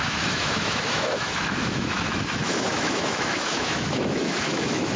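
Wind rushing over the microphone of a camera carried by a downhill skier, mixed with the steady hiss and scrape of skis sliding over snow.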